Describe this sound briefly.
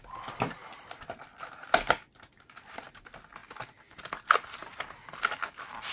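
Hands tearing and crinkling the cardboard and plastic packaging of a Kioxia SATA SSD as it is unboxed, with scattered sharp clicks and taps among the rustling.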